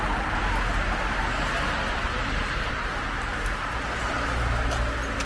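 Outdoor city-park ambience: a steady wash of distant background noise with a low rumble underneath and no single clear source.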